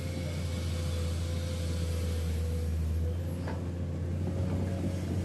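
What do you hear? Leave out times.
Komatsu PC210 hydraulic excavator's six-cylinder diesel engine running steadily with a low hum and a faint steady whine above it as the machine works.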